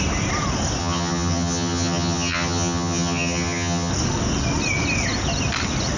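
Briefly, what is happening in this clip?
Outdoor bird chorus: many short bird calls and chirps scattered through, over a steady high-pitched insect drone and a constant low rumble.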